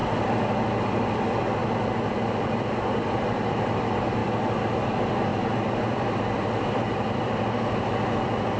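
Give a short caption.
Single-engine light aircraft's piston engine and propeller running steadily in flight, a constant low drone heard inside the cockpit.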